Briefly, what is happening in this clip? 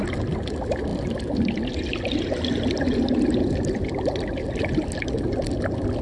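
Shallow seawater sloshing and bubbling around an underwater camera, a steady churning noise with many scattered clicks and crackles.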